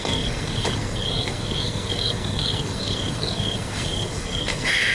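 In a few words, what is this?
cricket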